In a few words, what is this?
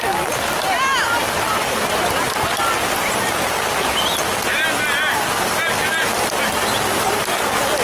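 crowd voices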